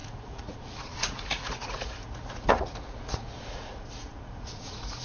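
Pages of a large art book being turned and handled on a wooden table: a few short paper rustles and knocks, the loudest about two and a half seconds in, over a steady low background hum.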